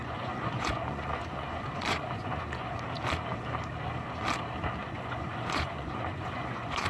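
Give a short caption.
Dishwasher wash cycle heard from inside the tub: a steady rush of spraying water over a low hum.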